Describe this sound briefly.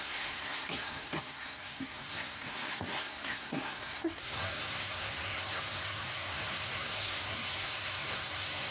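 Chicken breast pieces sizzling steadily in hot oil in a nonstick frying pan, with a few sharp knocks of a wooden spatula against the pan as they are stirred.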